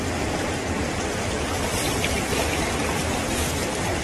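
Steady low wind rumble on the microphone over the faint, even rush of a small river flowing past.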